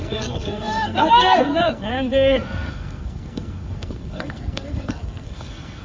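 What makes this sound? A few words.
voices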